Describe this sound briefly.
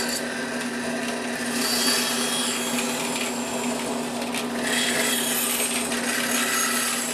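Bandsaw running and cutting: a steady motor hum under the rasp of the blade, which grows and eases several times.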